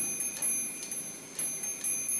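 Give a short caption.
Brass angel chimes, a Christmas carousel turned by the heat of its candles, ringing: the strikers on the turning angels tap the small bells in quick, irregular tinkling over steady, lingering high ringing tones.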